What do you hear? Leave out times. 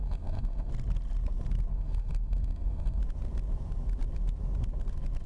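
Car driving on a dirt road, heard from inside the cabin: a steady low rumble of engine and tyres.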